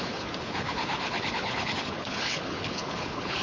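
Brown coloured pencil shading on tan drawing paper: rapid back-and-forth strokes rubbing and scratching across the paper, with a brief louder rub about two and a half seconds in.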